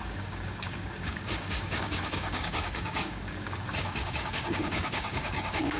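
Lemon peel being grated on a fine rasp grater: quick, repeated scraping strokes, a few a second, starting about half a second in.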